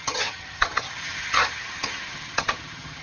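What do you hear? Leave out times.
Metal spatula scraping and stirring beef slices in sauce in a metal wok, about ten quick scrapes against the pan over a light sizzle, working in just-added sugar.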